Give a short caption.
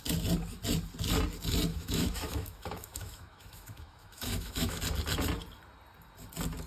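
Kitchen knife cutting fresh corn kernels off the cob into a bowl: bursts of quick rasping, sawing strokes with short pauses between them.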